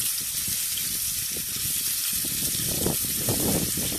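Slices of meat sizzling in a hot frying pan on a portable gas stove, a steady hiss. From about two and a half seconds in, louder low rumbling bursts come over it.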